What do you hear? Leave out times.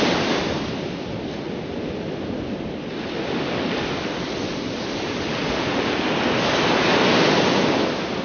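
Small ocean waves breaking on a sandy beach.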